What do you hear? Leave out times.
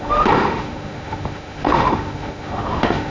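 A tennis rally on a grass court.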